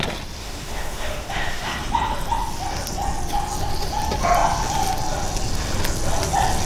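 An animal making a run of short, high calls, a few a second, over a steady low rumble.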